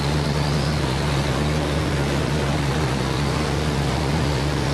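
Electric RC short-course trucks running on an indoor dirt track, a steady hiss with a faint high motor whine, over a constant low hum from the hall.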